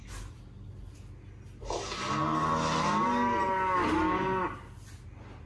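A cow mooing once: a single long call of about three seconds, starting about one and a half seconds in. It is a recorded animal sound played back.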